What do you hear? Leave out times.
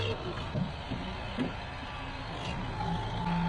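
Kubota tractor with a front-end loader running as it drives along a rough dirt track, its diesel engine a steady low hum.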